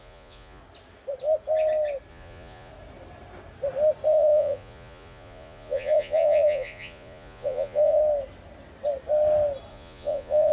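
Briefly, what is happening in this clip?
Spotted dove cooing.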